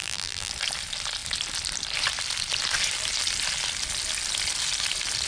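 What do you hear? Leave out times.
Bacon sizzling in hot grease in a cast-iron skillet, with a steady crackle and many sharp little pops, as a spatula stirs and turns the strips.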